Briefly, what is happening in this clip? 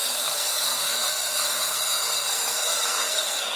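Bosch GKT 13-225L 6-1/2-inch plunge track saw running under load, its blade cutting along a wooden board with a steady high motor whine.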